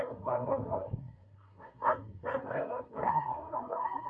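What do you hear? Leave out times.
A dog barking and yipping in repeated bursts, with a few longer drawn-out whining calls in between.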